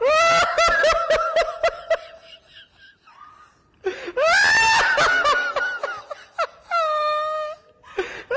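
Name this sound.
laughter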